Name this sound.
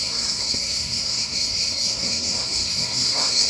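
cicadas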